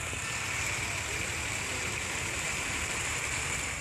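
Steady traffic noise on a rain-wet street: truck and car engines running as a low rumble under a constant hiss.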